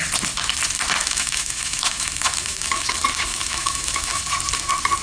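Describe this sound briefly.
Hot oil crackling and spitting in a frying pan.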